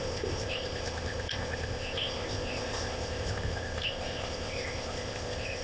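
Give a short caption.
Outdoor insect ambience over a steady low hum, with scattered short high chirps.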